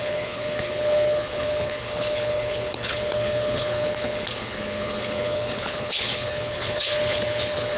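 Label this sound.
room hum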